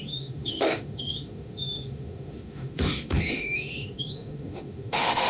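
Comedy clip sound from a laptop speaker: scattered high squeaky chirps, a sharp knock, then two louder knocks in quick succession, ending in a brief burst of TV static hiss.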